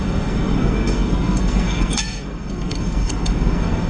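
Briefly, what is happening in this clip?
Metal spoon clicking and scraping against the rim of a clay handi as the dough seal on a pot of dum biryani is broken open.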